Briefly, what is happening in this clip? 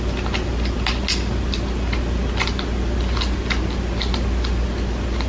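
Irregular small clicks and ticks of a fork picking at a piece of shellfish shell to get the meat out.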